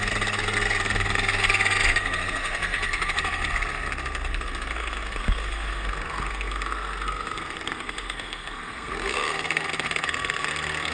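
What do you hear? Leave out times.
Derbi Senda moped engine running under the rider.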